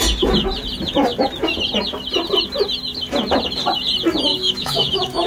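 Chicks about two weeks old peeping continuously in many quick, high cheeps, with a few low clucks from the mother hen.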